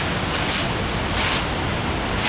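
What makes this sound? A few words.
sweeping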